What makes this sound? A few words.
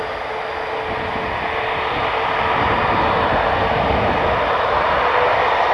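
jet engine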